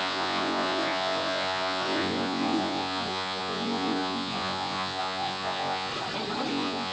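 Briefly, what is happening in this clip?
Water running and splashing steadily.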